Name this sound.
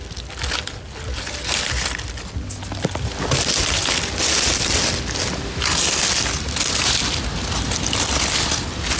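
dry leaves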